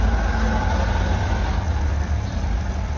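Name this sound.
ambient noise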